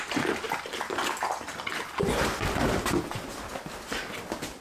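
Border collies eating dry kibble from bowls: a run of small crunches and clicks. About two seconds in, a louder second of rustling and thumping.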